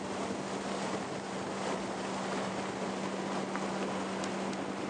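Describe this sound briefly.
Motorboat under way, its engine running with a steady hum, over a constant rush of water and wind noise on the microphone.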